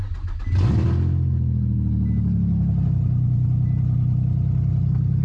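Infiniti G35's 3.5-litre V6 cranked and started, catching about a second in with a short rev flare, then settling to a steady, very loud idle. It is running with no exhaust attached.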